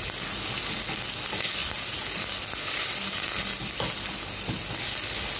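Diced onion sizzling steadily in olive oil in a stainless steel pot, being fried gently until translucent. A wooden spatula stirs it, scraping against the pot now and then.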